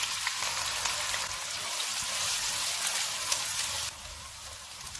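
Sliced onions sizzling in hot oil in a wok: a dense hiss full of small crackles, dropping suddenly to a quieter sizzle about four seconds in.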